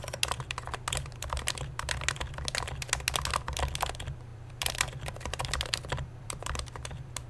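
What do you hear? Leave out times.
Continuous typing on a Norbauer Norbatouch, a Topre electro-capacitive keyboard with lubed switches, silencing rings and MT3-profile keycaps, giving quick muted keystrokes with a few brief pauses. The builder still hears a high-pitched note on the upstroke and suspects overlube or the 45 g domes.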